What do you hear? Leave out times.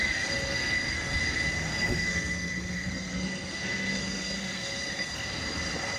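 Jet aircraft turbine whine on the apron.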